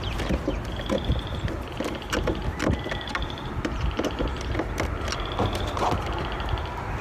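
Scattered clicks and knocks of a screwdriver and plastic door trim as screws are driven back into a car's interior door panel, the loudest knock about two and a half seconds in.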